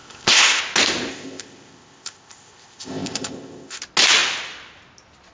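Three rifle shots in an indoor shooting range, each a sharp crack with a long echoing tail: two half a second apart, then a third about three seconds later. Softer, duller booms swell up between them.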